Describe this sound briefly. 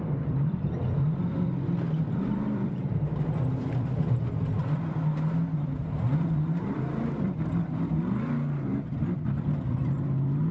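Off-road Trophy Truck race engines revving hard through a rocky wash. The engine pitch swings up and down again and again as the throttle is worked over rough ground.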